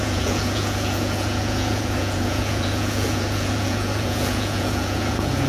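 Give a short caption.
Steady low machine hum with a strong constant drone.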